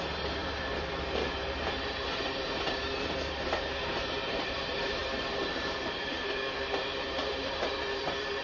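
Union Pacific freight train passing close by: the diesel locomotives' low engine hum fades out about three and a half seconds in as the coal cars roll past. Steel wheels rumble steadily on the rail, with occasional clicks.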